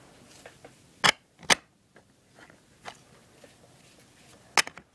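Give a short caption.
Sharp plastic clacks as a Rubik's Cube is handled and set on its plastic display stand.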